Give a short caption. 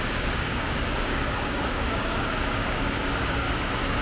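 Steady road traffic and engine noise on a city street, an even rumble with a faint steady hum running under it.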